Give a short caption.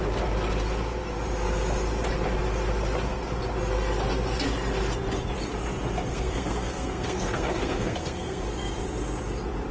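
Turbo diesel engine of a John Deere 310SE backhoe loader running under working load, its note shifting as the backhoe digs and pries at a large tree stump. A few sharp knocks come through.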